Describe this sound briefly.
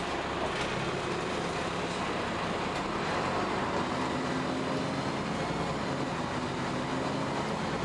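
Cabin noise inside a moving LiAZ 6213.22 articulated diesel city bus: a steady engine drone with road and body noise.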